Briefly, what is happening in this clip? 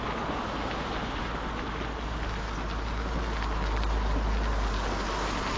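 Bicycle tyres rolling over a path spread with winter grit, a dense crackle of small pops.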